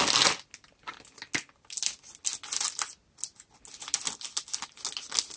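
Clear plastic bag around LEGO instruction booklets crinkling as it is cut open with scissors and handled. A loud crackle comes right at the start, then two more stretches of crinkling from about one and a half seconds in.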